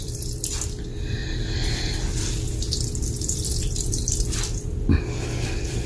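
Zucchini juice trickling and dripping faintly into a ceramic bowl as salted, shredded zucchini is wrung out in a towel, with a soft knock about four and a half seconds in.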